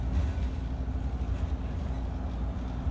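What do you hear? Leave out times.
Interior of a Scania double-decker bus on the move: the engine runs at a steady speed under a constant low rumble of road and tyre noise.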